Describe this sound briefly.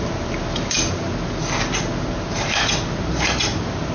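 Kitchen scissors snipping braised kimchi and meat in a steel pot, with tongs holding the pieces.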